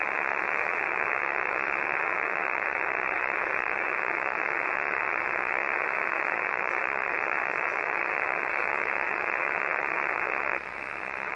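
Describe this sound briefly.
Steady static hiss from a KiwiSDR shortwave web receiver in sideband mode, with no station audible on 3815 kHz. It is cut off above and below like a voice channel.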